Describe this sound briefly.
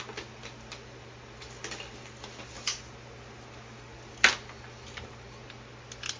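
Rifle sling hardware being handled: scattered light clicks and rattles.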